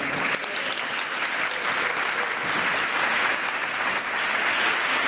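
Audience applauding: steady clapping from many hands, greeting the parish priest as he is welcomed.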